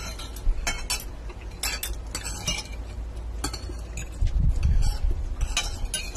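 Spoons and forks clinking and scraping on ceramic plates during a meal: scattered light clinks at irregular intervals.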